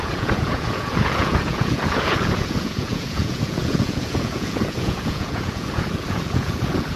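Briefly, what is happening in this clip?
Wind buffeting the microphone over the steady wash of breaking ocean surf.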